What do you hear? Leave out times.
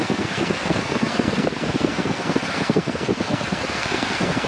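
Piper Cub's engine and propeller running steadily in flight, heard from inside the cockpit as a fast, even drone mixed with rushing air.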